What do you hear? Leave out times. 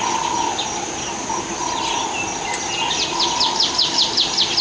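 Natural ambience of birds and insects.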